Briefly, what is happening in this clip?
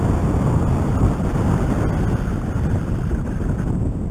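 Wind rushing over the microphone of an action camera on a pole during a tandem paraglider flight.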